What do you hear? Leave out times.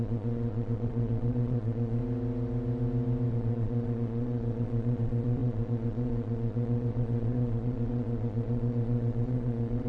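Pipe organ holding a steady low cluster of tones that does not change.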